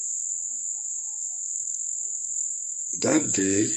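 A steady high-pitched trill of crickets, with a man's voice briefly about three seconds in.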